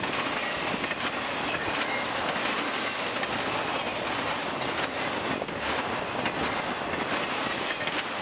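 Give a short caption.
Loaded intermodal well and spine cars, carrying containers and highway trailers, rolling past at speed: a steady rumble of steel wheels on rail, with scattered clicks as the wheels cross rail joints.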